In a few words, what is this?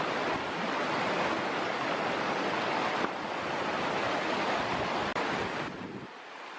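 river rapids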